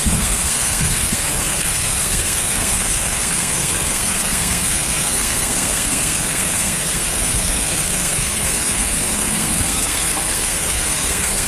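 Pond aerator jets spraying from a pipe and splashing steadily into the water, a constant rain-like patter.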